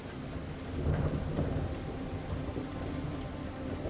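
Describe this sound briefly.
Steady heavy rain with rolling thunder.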